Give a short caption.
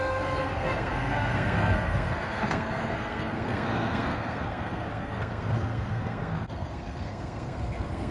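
Heavy diesel trucks driving past at close range, with their engines running under load.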